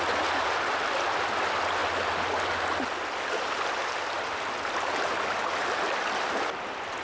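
Small waves lapping and washing over the stones and pebbles at the sea's edge, a steady wash of water that eases a little near the end.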